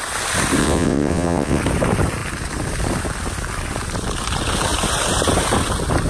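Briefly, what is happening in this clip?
Wind buffeting the microphone while skiing downhill, with the hiss and scrape of skis sliding over groomed snow.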